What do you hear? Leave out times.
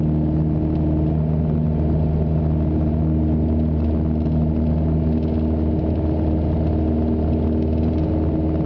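Piper PA-28-181 Archer II's four-cylinder Lycoming O-360 engine and propeller, heard from inside the cockpit. It runs at low power.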